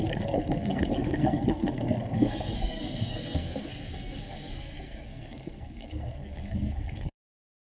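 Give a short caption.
Underwater ambience picked up by a diver's camera: muffled water noise with many small clicks and gurgles.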